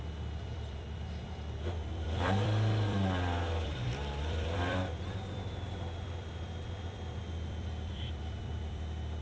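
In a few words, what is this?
car engine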